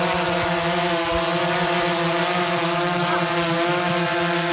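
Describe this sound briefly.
DJI Phantom quadcopter hovering close by: its four propellers and motors make a steady buzzing drone of several pitches, which wavers slightly as the craft adjusts its position.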